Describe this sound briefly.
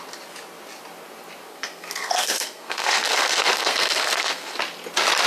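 Crunching and chewing of kettle-style potato chips.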